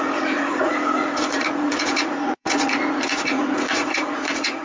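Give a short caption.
Kitchen knife chopping on a cutting board.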